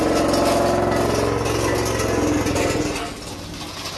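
Road roller's diesel engine running loudly, dropping off in level about three seconds in.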